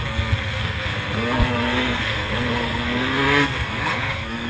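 KTM 125 EXC's two-stroke single-cylinder engine running under way on a dirt trail, its pitch rising and falling again and again with the throttle.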